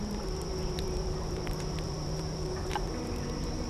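Steady chorus of insects trilling: a constant high-pitched chirr, with a few sharp clicks about a second and three seconds in.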